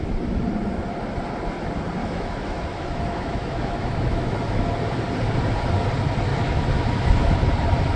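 Electric light rail tram pulling into an underground stop: a steady rumble that slowly grows louder as it draws close, with a faint steady whine.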